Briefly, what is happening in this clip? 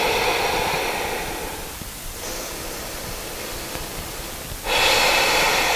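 A person taking slow, deep, audible breaths: two long breaths.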